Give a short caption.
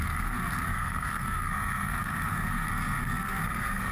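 Snowmobile engine running, heard from its hood.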